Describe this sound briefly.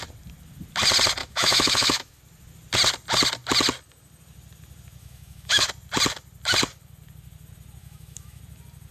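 Airsoft gun firing in bursts of rapid shots.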